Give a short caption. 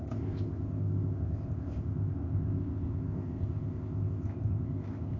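A steady low machine hum, with scattered light clicks and knocks of a boning knife working along reindeer ribs on a plastic cutting board.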